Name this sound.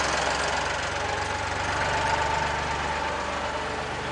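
tractor engine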